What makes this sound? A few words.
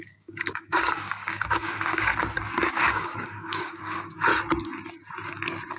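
crumbling cement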